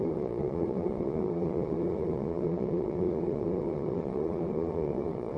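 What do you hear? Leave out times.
Propane gas forge running: a steady, even burner rush.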